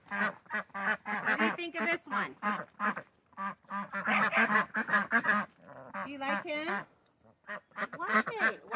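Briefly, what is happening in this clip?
White domestic ducks quacking loudly in long, rapid bouts of repeated quacks.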